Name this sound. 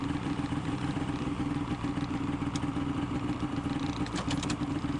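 snowmobile engine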